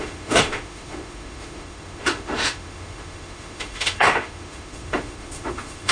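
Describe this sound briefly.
Irregular knocks and clinks of hand tools and metal parts being handled while working the exhaust off a motorcycle.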